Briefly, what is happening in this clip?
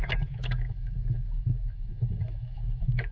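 Lake water sloshing and splashing around a camera held at the surface, a steady low rumble with irregular sharp splashes as fish crowd at the surface for food.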